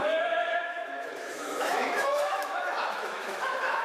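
A group of men shouting and laughing over one another, with no clear words.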